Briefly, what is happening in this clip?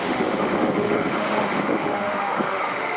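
A 26cc two-stroke gas engine on an RC aerobatic plane running in flight, its pitch rising and falling again and again as the plane manoeuvres.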